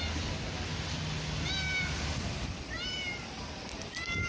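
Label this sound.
cat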